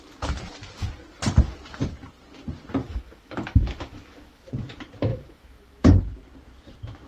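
Irregular footsteps and knocks on a hard surface, one or two a second, with the loudest thump about five and a half seconds in.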